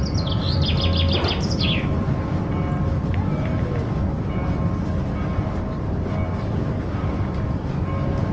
burg/wupper, steinweg: sesselbahn - the city, the country & me: under a supporting tower of a chairlift
rope of chairlift passes over the sheaves, church bells, singing bird
the city, the country & me: may 6, 2011
Solingen, Germany